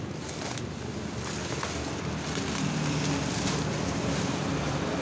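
Bubble wrap rustling and crinkling as a wrapped package is handled, with a sharp click about one and a half seconds in. A steady low hum runs underneath.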